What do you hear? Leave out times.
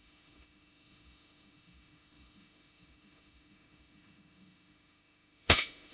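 Crickets trilling steadily in the night.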